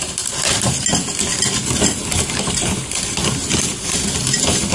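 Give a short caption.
Metal meat grinder crushing a chocolate bar.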